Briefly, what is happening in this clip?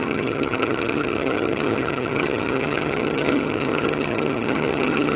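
Steady wind and riding noise from a bicycle climbing a paved road, picked up by a handlebar-mounted camera; an even noise with no distinct events.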